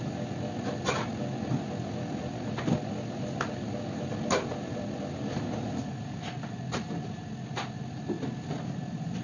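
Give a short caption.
Steady hum of bakery machinery, with sharp knocks now and then as dough is cut and handled on a steel worktop.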